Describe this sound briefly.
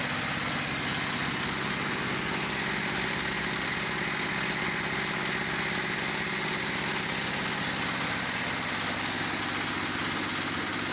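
PJ350 corn cracking machine running steadily under load, a constant belt-driven machine drone mixed with the noise of dried maize kernels being crushed.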